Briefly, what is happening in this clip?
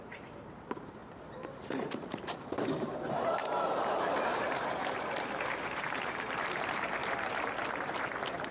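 Tennis doubles rally.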